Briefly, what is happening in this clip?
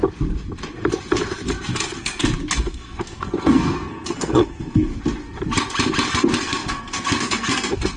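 Footsteps on a wooden plank floor and gear knocking against the walls, many irregular knocks and clicks over a low rumble of movement noise on a head-mounted camera's microphone.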